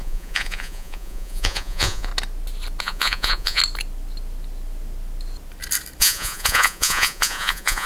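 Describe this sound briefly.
Small clicks, taps and short scratching noises of nail tools and supplies being handled at close range.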